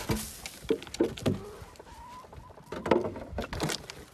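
Hens in a chicken coop clucking, mixed with a few sharp knocks and rattles from the coop being handled. The loudest knocks come right at the start and about three seconds in.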